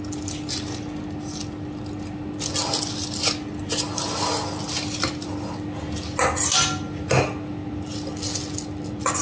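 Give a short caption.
Metal spoon scooping and spreading whipped cream in a plastic-lined cake ring, with soft scraping and squishing.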